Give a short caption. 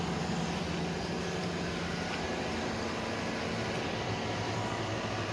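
Engine running steadily under load, driving a big impeller water pump that draws floodwater through a 6-inch suction hose, with a broad rushing noise over the engine note.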